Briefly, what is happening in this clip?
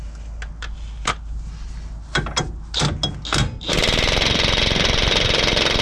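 A few sharp metal clinks and knocks.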